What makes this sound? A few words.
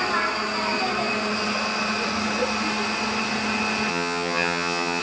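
blender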